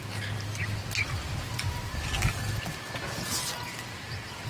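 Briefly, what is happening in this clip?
Close-up eating sounds: scattered wet clicks of chewing and lip-smacking on roast pig, with a faint steady low hum underneath.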